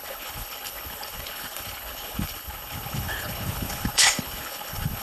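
A single sharp shot from a PCP air rifle about four seconds in, over a low background rumble.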